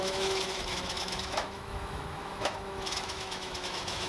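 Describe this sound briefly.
Claas Jaguar forage harvester and a tractor-drawn Krone baler-wrapper working together, chopping grass and baling it. The machinery gives a steady high whine that sags in pitch briefly several times.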